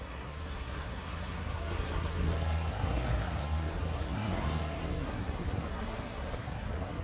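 Pacific Ocean surf washing on the shore, a wash of noise that swells to a peak about two and a half seconds in and then eases off, with wind rumbling on the microphone.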